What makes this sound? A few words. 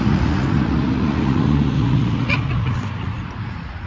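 engine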